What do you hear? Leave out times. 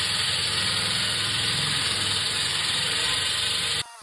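24-inch hydraulic concrete hand saw with a diamond blade cutting into a concrete wall.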